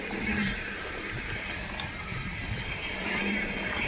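Mountain bike rolling fast down a dirt trail: steady tyre rumble with the bike rattling and clicking over bumps and roots.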